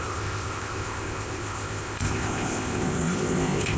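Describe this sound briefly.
New Holland TG285 tractor's diesel engine running steadily under ploughing load, heard from inside the cab.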